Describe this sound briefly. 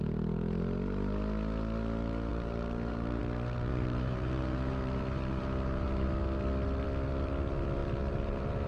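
Yamaha Aerox 155 scooter's single-cylinder engine heard through a K'RACE standard-racing aftermarket exhaust.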